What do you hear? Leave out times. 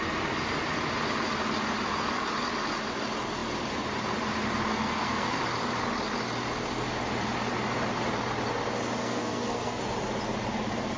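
ScotRail Class 170 Turbostar diesel multiple unit running past at close range, its underfloor diesel engines giving a steady low drone.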